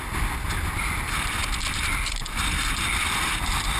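Wind buffeting the camera's microphone: a steady, uneven low rumble with a hiss above it.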